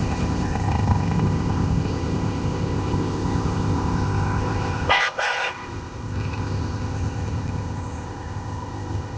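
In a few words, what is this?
traffic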